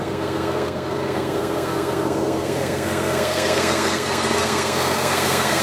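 Perkins six-cylinder 5.8-litre diesel engine of a tracked bog ditcher running steadily.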